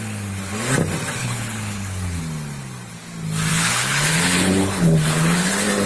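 Audi A3 sedan's engine through an aftermarket exhaust with quad tips: revved in blips while standing, then pulling away with revs climbing through about three and a half to four and a half seconds in. A few sharp cracks come at the peaks of the blips and again near the end.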